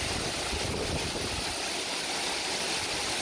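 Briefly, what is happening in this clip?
Waterfall and its stream rushing steadily, a dense, even roar of falling and churning water with uneven surges in the low end.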